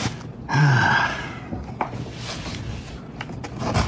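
A man's heavy sigh about a second in, a loud breathy exhale with a bit of voice at its start that trails off, from overwhelming emotion. A few small clicks follow as the cardboard box is handled.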